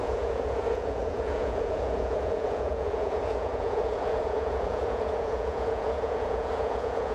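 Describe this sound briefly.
A train passing: a loud, steady rumble with a constant hum that holds without a break.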